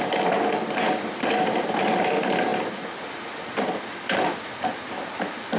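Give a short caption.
Plastic toy car being handled, its wheels and parts knocking and clicking.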